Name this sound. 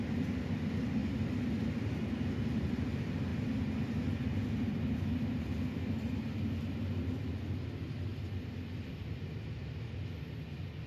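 freight train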